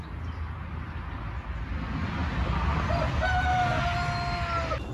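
Brahma rooster crowing once: a single crow starting about three seconds in and ending in a long held note that cuts off abruptly.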